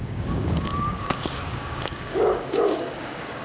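A dog barks twice in quick succession, a little past halfway through, over a low rumble and a few faint clicks.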